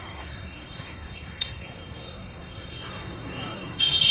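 Outdoor ambience with birds chirping faintly, a single sharp click a little under one and a half seconds in, and a louder, short high-pitched bird call near the end.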